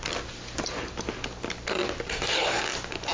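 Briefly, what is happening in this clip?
Utility knife cutting through a stiff plastic blister pack.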